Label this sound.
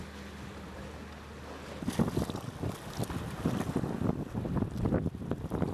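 wind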